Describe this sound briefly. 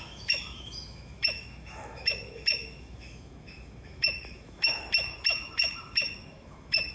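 Palm squirrel calling.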